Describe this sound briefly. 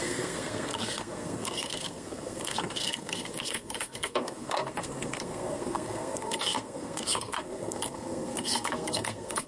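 A cordless DeWalt driver running in short bursts on the screws of a robot mower's plastic underside, between many clicks and knocks of screws, tools and plastic parts being handled.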